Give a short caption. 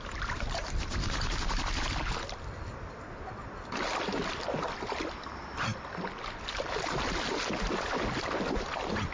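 Shallow river water splashing and sloshing around a dog's legs as she wades, heard close up from a camera strapped to her harness, with a low wind rumble on the microphone.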